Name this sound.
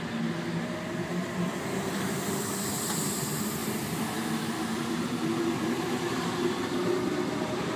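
electric train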